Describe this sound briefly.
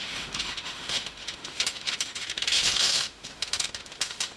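Steady rain pattering on the campsite and tent fabric, with scattered sharp clicks and knocks.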